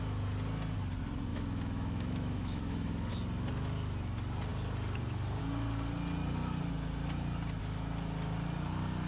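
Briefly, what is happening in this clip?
Side-by-side UTV engine running steadily while driving over rock, heard from inside the open cab, its pitch rising and falling gently with the throttle.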